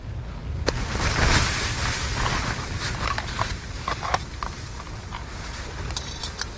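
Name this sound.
wind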